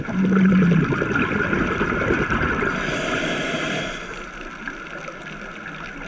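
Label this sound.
scuba bubbles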